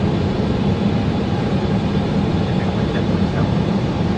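Steady cockpit noise of an Airbus A321 in flight: an even low drone of airflow and engines with no breaks.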